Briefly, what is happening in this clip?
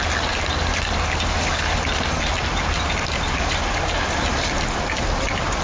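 Wild boars rooting in dry ground litter: steady rustling with many irregular small crackles and snaps.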